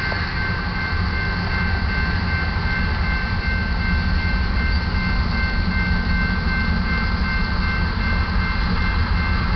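Railroad grade-crossing warning bell ringing steadily as the crossing gates lower and the lights flash, over a low rumble that grows a little louder about halfway through.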